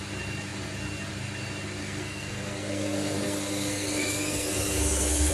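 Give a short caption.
Candy GO 510 front-loading washing machine turning its drum with a steady motor hum and whine.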